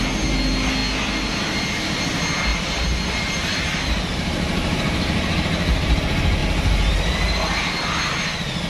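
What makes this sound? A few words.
machine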